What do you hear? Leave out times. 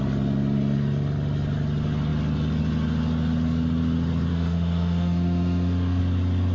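Straight-piped Kenworth semi-truck's diesel engine pulling a loaded lowboy trailer, running steadily under load.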